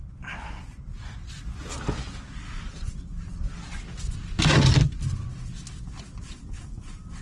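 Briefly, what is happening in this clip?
A rag wiping and rubbing around a truck's oil pan and engine underside.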